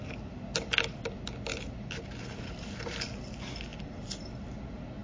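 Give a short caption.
Plastic measuring scoop clinking against a ceramic bowl and scraping through coarse coloured sugar crystals, a run of light clicks and rattles.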